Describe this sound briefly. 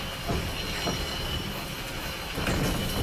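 Kintetsu Ikoma Cable funicular car running along its track: a steady low rumble of the wheels on the rails, with a faint high wheel squeal that comes and goes and a few scattered clicks.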